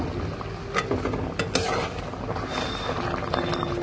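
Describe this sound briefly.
Curry gravy bubbling and sizzling in a pan while a spatula stirs and scrapes through it.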